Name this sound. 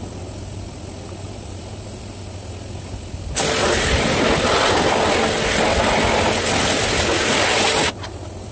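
pressure washer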